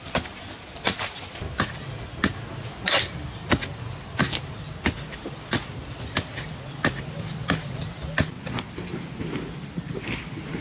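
Hoe blade chopping into hard, stony ground in a steady rhythm, about one and a half strikes a second, a dozen or so sharp blows that stop shortly before the end. Then only faint soft scraping of loose soil.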